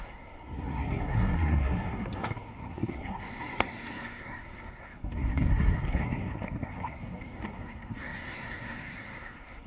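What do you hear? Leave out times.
Scuba diver breathing through a demand regulator underwater, heard close: a hissing inhale.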